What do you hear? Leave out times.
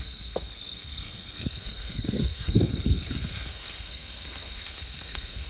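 Crickets and other insects chirping steadily, one in a fast, even pulse.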